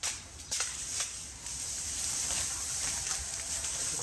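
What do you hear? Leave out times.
Dry brush and dead leaves rustling and crackling in repeated swells as they are pulled and handled, with a few sharp knocks of wood.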